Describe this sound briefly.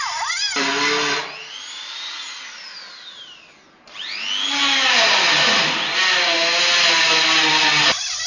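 Small handheld rotary grinder whining at high speed on the car's steel bodywork, its pitch sagging and recovering as it bites.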